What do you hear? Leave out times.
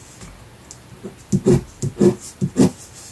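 Pen scratching on paper in short sketching strokes.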